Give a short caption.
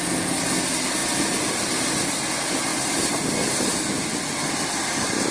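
Vibratory pile hammer driving sheet piles: steady machinery noise with engine sound beneath, holding about level throughout.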